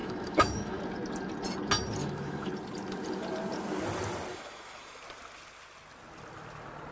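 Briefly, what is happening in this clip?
Blacksmith's hammer striking hot iron on an anvil.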